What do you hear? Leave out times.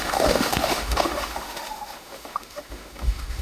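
Water splashing and trickling as a hand scoop net is swept through shallow muddy water and lifted out, water draining through the mesh.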